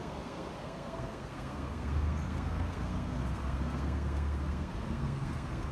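Low, steady rumble of a motor vehicle's engine close by, swelling about two seconds in, over the general noise of city street traffic.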